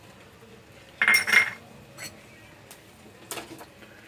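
Kitchen utensil and pan handling: one short clatter a little over a second in, then a few light clicks and knocks.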